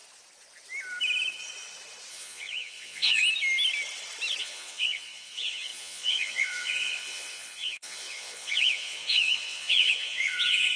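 Small birds chirping, with short high whistled phrases and quick trills repeated again and again. A single sharp click comes about three seconds in.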